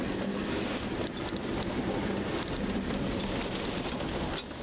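Muddy water spraying and drumming against the windscreen and body of an off-road 4x4 as it ploughs through deep water, loud and continuous over the engine's steady running.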